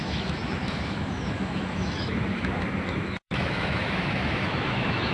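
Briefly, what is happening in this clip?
Steady outdoor background noise with a few faint bird chirps.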